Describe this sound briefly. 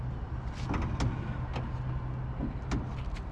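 Steady low hum of running machinery, with several short, sharp clicks and knocks over it.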